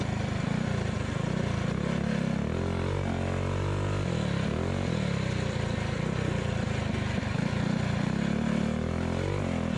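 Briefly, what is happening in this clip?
Small off-road bike's single-cylinder four-stroke engine running at a steady speed.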